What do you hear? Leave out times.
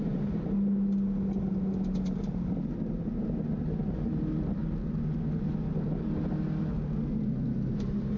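Pontiac Solstice race car's engine running hard on track, heard inside the stripped cabin. The engine note climbs and drops sharply several times, loud and continuous.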